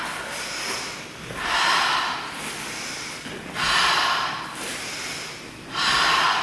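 A person breathing hard in strong, audible breaths: four of them about two seconds apart, each lasting about a second, paced to a Kundalini yoga breathing-and-movement exercise.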